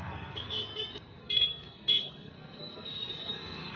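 Street traffic: a motorbike or scooter running close by, with about four short, high horn toots.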